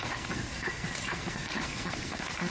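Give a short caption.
Room noise before a piano piece: scattered small clicks, knocks and rustles.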